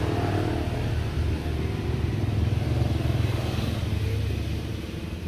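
Motorbike engine running close by as it passes in the street: a steady low drone that eases off near the end.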